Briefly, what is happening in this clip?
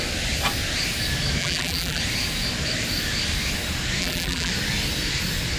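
Outdoor ambience of insects chirping steadily over a low, even rumble, with a few faint clicks.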